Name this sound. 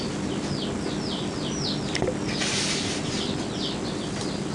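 bird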